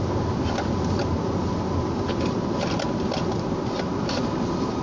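Car cabin noise while creeping in traffic on a wet road: a steady low hum from the engine and tyres, with a few sharp clicks scattered irregularly through it.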